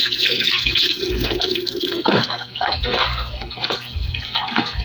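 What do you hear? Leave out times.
Small dogs eating, with dense, irregular wet smacking and crunching as they chew, and a couple of sharper cracks.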